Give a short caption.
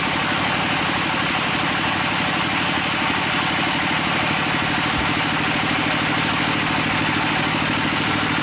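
Sawmill band saw running steadily while its blade cuts through a teak log, a constant mechanical drone with a hiss of sawing on top.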